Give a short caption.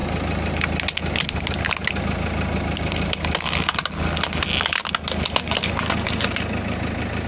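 A car tyre rolling over hard plastic toys, a figure and a toy auto-rickshaw, cracking and snapping them apart in two bursts of sharp breaks.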